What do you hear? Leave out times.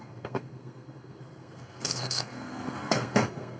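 Stick (MMA) arc welding on steel.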